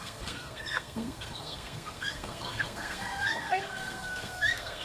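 Chickens clucking and chirping in many short calls, with one longer, steady call about three seconds in.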